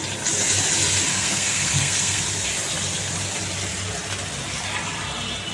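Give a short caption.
A spatula scrapes and knocks in an iron kadai of frying onions and chillies.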